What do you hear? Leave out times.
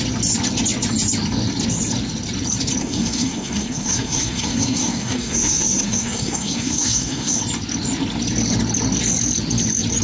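A crowd of hummingbirds at feeders: a constant stream of high, rapid chips and twitters over the steady buzz of many hovering wings.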